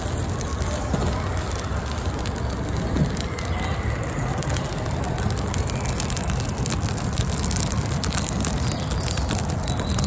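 Small fire of birch bark and wood shavings crackling softly, with scattered faint pops and ticks.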